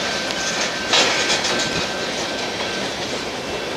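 Freight train of empty oil tank cars rolling past, a steady rumble of wheels on rail with a faint high whine, and one sharp clank about a second in.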